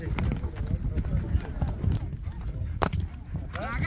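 Hoofbeats of a horse galloping over soft ploughed earth, heard as uneven dull thuds, with faint voices.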